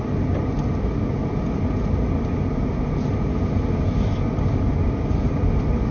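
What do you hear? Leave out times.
Steady road and engine noise of a car driving: a continuous low rumble that holds an even level throughout.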